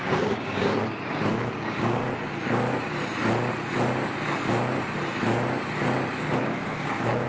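Scania truck's diesel engine running, its sound rising and falling in a regular pulse a little more than once a second.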